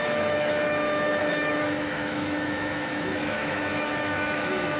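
An XQ2165 CNC composite-panel router running, giving a steady machine whine of several held tones over a noisy hum, with a lower tone joining about one and a half seconds in.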